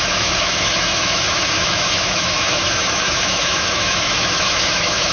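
Goat meat sizzling steadily as it browns in hot oil in a pot.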